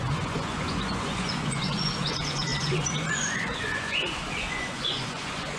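Small birds chirping and whistling in short, scattered calls over a steady low background hum.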